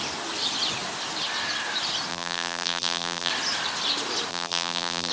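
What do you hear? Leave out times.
Many small songbirds chirping and twittering in quick short calls almost without a break, over a steady background noise.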